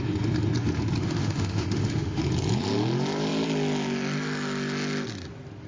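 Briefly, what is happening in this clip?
Mega truck's big engine revving hard in repeated bursts, its pitch swooping up and falling back with each throttle stab, settling to a lower steady note for stretches in between.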